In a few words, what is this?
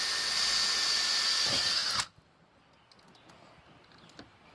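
cordless drill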